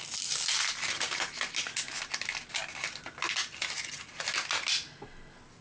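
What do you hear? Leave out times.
Battery blister pack being opened by hand.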